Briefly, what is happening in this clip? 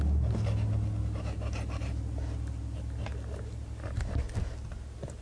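A knife cutting and scraping through a fish's body on newspaper, making small scratchy clicks and crinkles.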